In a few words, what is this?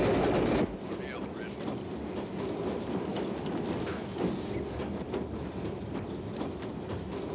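train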